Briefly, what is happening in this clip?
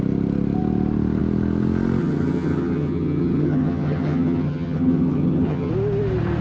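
Motorcycle engine running under way.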